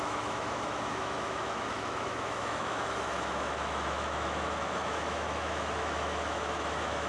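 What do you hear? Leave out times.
Diesel multiple unit heard from on board, its underfloor engine droning steadily under power.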